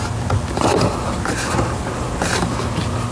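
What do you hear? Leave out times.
Plastic tabs of a BMW 3 Series GT door trim strip clicking as the trim is pressed into place on the door panel.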